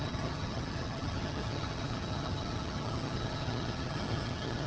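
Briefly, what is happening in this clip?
Eurocopter EC130 helicopter in steady cruise, heard from inside the cabin: its Turbomeca Arriel 2B1 turboshaft and rotors make a constant loud drone, with a strong low hum and several steady high whines.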